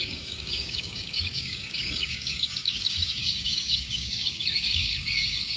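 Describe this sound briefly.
Dense, continuous high twittering and chirping of swiftlets, made of many short chirps and quick rising notes, over a steady high shrill hiss.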